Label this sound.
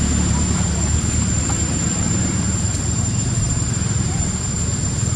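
vehicle engine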